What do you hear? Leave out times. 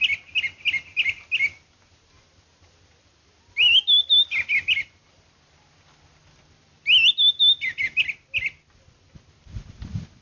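Orange-headed thrush singing.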